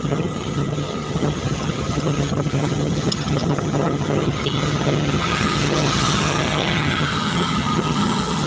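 Motorcycle engine running as the bike rides along a road, with wind noise on the microphone.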